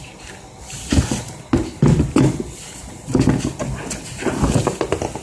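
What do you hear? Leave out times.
Irregular handling noise: rustling and soft knocks at uneven intervals as leather sneakers are picked up and moved about.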